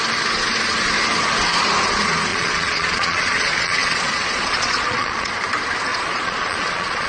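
Steady vehicle and road noise: an engine running under a broad hiss, with a few faint knocks.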